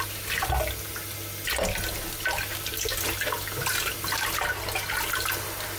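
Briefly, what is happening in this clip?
Dishes being washed by hand in a stainless steel sink: tap water running and splashing, with a sponge scrubbing and scattered clinks and knocks of plates and cups.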